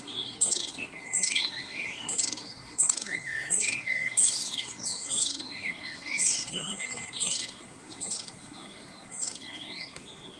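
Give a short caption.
Many small songbirds chirping and singing together without a break: a dense chorus of quick, high chirps and short trills.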